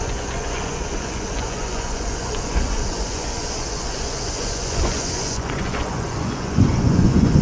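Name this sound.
insects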